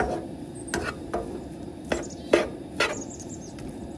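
Slotted spatula scraping and tapping in a frying pan as shredded hash browns and butter are stirred, about six strokes, over a low frying hiss. A brighter sizzle comes in near the end.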